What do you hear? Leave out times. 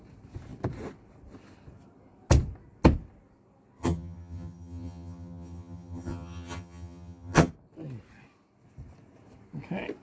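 Plastic clips of a car door panel's armrest trim snapping into place as the trim is pressed on by hand.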